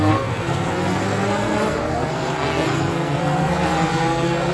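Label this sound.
race car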